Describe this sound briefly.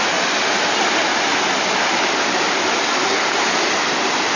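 Steady rush of a mountain stream's waterfall, water pouring and splashing over boulders and logs.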